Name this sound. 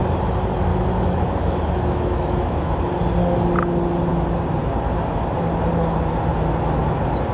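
vehicle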